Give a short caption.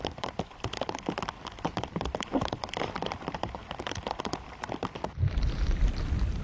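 Rain tapping on a plastic bag wrapped over the camera.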